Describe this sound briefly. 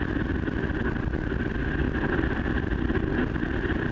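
Steady vehicle running noise while riding down a wet gravel road: a constant low rumble with a steady whine above it.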